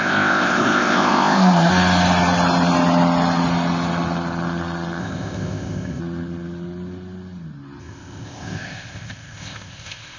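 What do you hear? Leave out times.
A single-engine light aircraft's propeller engine, heard from the ground as the plane passes.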